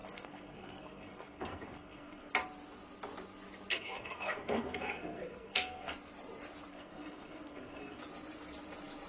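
A metal spatula knocking and clinking against a steel kadai a few times, sharp separate knocks spread through the middle, against a quiet background.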